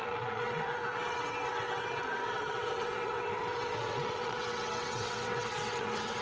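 Ghazi tractor's diesel engine running steadily at full throttle while dragging a heavily loaded sledge, a continuous drone with held steady tones over a rough low rumble.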